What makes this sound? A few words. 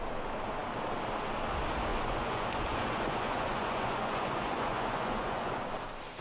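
footsteps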